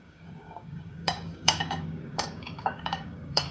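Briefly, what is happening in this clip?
A metal spoon clinking and scraping against glass bowls as chopped apple pieces are tipped from one glass bowl into another.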